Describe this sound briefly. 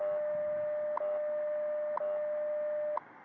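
Shortwave UTC time-signal broadcast over a radio.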